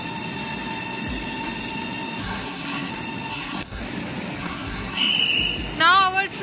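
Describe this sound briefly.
Chinese high-speed train moving along the platform track.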